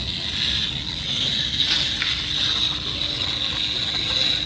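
Plastic toy police car's wheel gearing whirring and ratcheting as it is rolled back and forth by hand on concrete.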